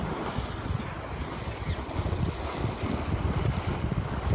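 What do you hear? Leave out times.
Wind rumbling on the microphone.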